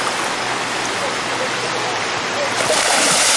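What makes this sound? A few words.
water splash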